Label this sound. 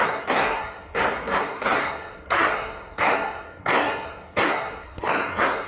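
hand clapping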